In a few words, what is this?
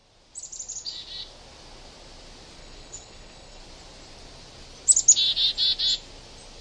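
bird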